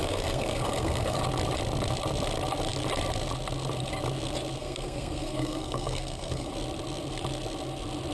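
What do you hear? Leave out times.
Mountain bike riding over a dirt trail: a steady rumbling noise from the knobby front tyre and the jostling bike and handlebar camera, with a few sharp clicks and knocks.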